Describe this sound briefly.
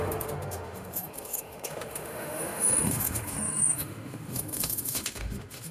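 Keys jangling, with clicks and rattles as a glass storm door is handled and pulled open.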